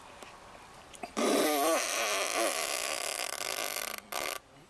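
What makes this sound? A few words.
laugh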